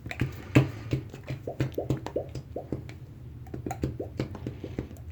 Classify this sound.
Sound effects > Human sounds and actions